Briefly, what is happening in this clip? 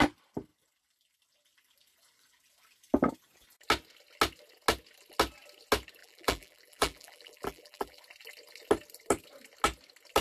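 Claw hammer driving nails into thick wooden planks.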